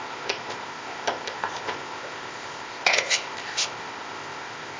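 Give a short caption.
Hand saw cutting dovetails in a curly maple board.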